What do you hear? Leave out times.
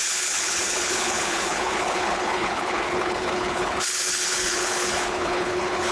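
Off-road trial truck's diesel engine working under load as the truck crawls through a muddy ditch, with a steady droning tone throughout.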